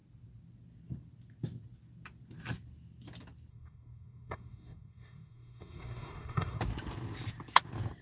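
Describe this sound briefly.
Handling noise from a phone resting on a car dashboard: scattered clicks and knocks with rustling as it shifts, over a low steady hum.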